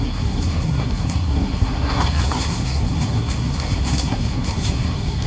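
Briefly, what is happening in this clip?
Maltese puppies playing on a cushioned dog bed: scattered scratches, scuffles and patters of paws, over a steady low hum and rumble.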